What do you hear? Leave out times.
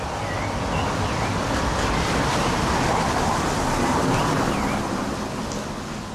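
Rain falling steadily.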